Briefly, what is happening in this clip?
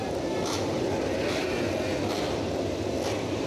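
Massed MotoGP race-bike engines running and revving on the starting grid, a dense steady engine noise with short rises and falls in pitch as riders blip their throttles before the launch.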